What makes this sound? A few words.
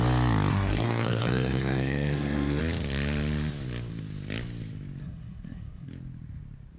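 dirt bike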